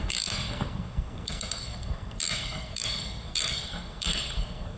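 Hand socket ratchet clicking in short separate bursts as brake rotor bolts are run down just until they seat, with a few light metal clinks between.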